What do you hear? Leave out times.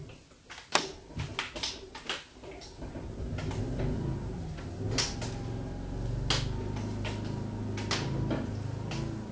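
A few scattered clicks and knocks.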